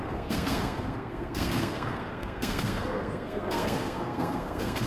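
Trampoline bed and springs thudding with each bounce, about once a second, five times in a steady rhythm.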